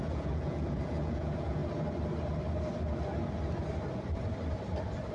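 Steady low rumble and running noise inside a moving city bus, with a faint steady whine.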